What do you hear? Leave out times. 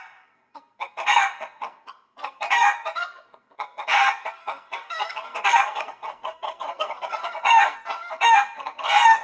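Chickens clucking in a rapid, continuous series of short calls.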